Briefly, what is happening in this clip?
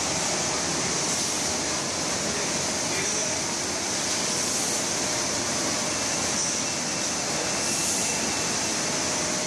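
MTM RIZE 108E automatic film laminating machine running: a steady, loud machine noise.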